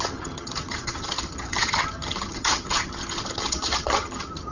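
Foil wrapper of an Upper Deck Marvel Premier trading-card pack crinkling as it is handled and opened by hand, a run of irregular sharp crackles with a few louder ones.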